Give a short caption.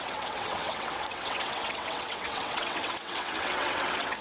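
Running water splashing steadily.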